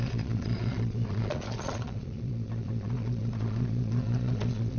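Chevy Astro minivan's engine running steadily under load as it pulls a chain-wrapped boulder out of a pit. The taut chain clanks and scrapes over the boards in short rattles about one and a half seconds in and again near the end.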